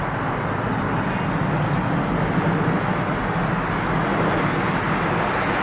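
Twin jet engines of a Boeing 767 climbing away after takeoff, heard as a steady distant rumble.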